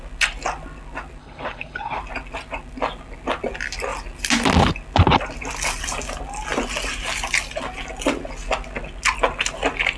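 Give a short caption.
Close-miked chewing and crunching of fresh raw vegetables and spicy pork salad.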